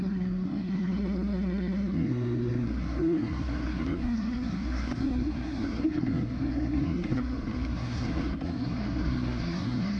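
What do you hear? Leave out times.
Kubota B2601 compact tractor's three-cylinder diesel engine running steadily under load while the front-loader stump bucket digs out a stump.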